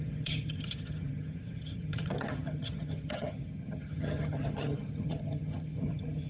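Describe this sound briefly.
Hands handling a plastic toy quadcopter drone.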